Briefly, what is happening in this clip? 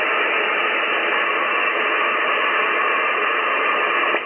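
Icom IC-7300 HF transceiver on 20-metre upper sideband giving out steady band noise (hiss/static) through its speaker, with no station readable.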